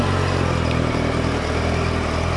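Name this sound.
motorcycle engine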